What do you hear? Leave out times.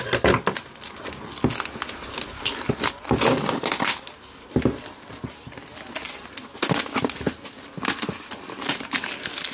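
Plastic shrink-wrap being torn off a boxed set and crumpled by hand.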